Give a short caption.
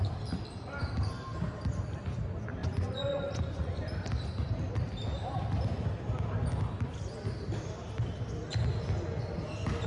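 Volleyballs being struck and bouncing on a hardwood gym floor, many scattered thuds ringing in a large hall, mixed with indistinct voices of players.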